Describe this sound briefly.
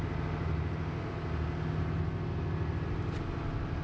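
Boat engine running steadily while the boat is under way.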